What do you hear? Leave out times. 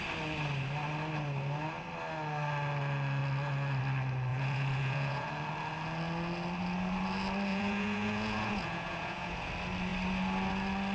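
The four-cylinder Ford Kent 1600 engine of a 1991 Kookaburra Formula Ford, heard from the cockpit at racing speed. The revs climb and fall as the car accelerates and slows for corners.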